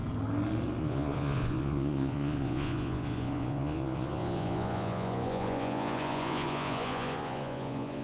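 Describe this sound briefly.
Two turbocharged drag cars, a twin-turbo Lamborghini Gallardo and Ruby, accelerating flat out side by side in a roll race.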